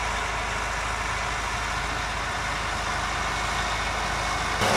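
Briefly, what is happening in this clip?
Tractor engine running steadily while pulling a trailed boom sprayer across a field. The sound changes abruptly several times between shots.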